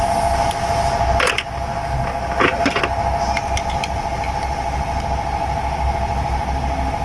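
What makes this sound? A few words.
hand tools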